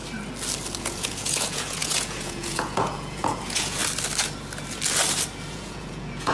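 Plastic cling wrap crinkling and crackling in quick, irregular bursts as it is peeled off a bowl of dough.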